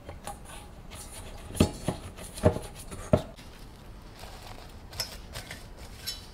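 A few soft knocks as the ball of bread dough settles into a stainless steel mixing bowl and the bowl is handled, then light crinkling of plastic wrap being stretched over the bowl near the end.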